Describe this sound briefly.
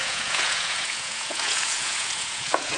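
Mutton pieces sizzling in a clay pot over a wood fire as a wooden spatula stirs them: a steady frying hiss with a few light knocks of the spatula against the pot.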